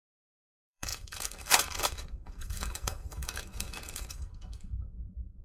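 Trading-card pack wrapper being torn open and crinkled, starting after about a second of dead silence, with one sharp snap early in the tearing, then fading out near the end.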